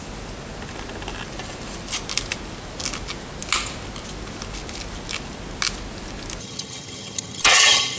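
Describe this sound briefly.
Thin clear plastic orchid pot crinkling in the hand and bark chips rattling and spilling as an orchid is worked out of the pot. Scattered small clicks.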